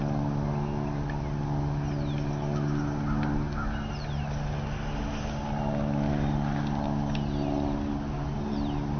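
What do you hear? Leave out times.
A steady low mechanical drone with several even pitches, from a motor or machine running nearby, with faint bird chirps over it.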